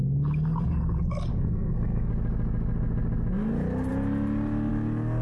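C5 Corvette's LS1 5.7-litre V8 running, pulling up in revs at the start and holding steady, then climbing smoothly again about three and a half seconds in and easing off at the end. The engine is accelerating with its brake torque management tuned out, so it no longer bogs.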